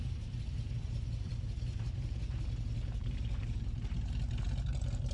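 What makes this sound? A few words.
car engine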